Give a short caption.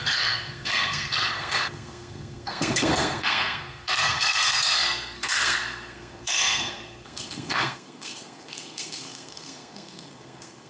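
Square metal tubes of a bed frame being fitted together at a corner joint by hand.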